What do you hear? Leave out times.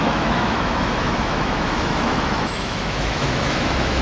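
Steady city traffic hum around an outdoor football court, with voices calling now and then.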